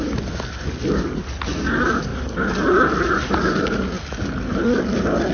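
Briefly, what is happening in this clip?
Whippet puppies growling and making short calls as they play-fight, in an irregular run of little sounds.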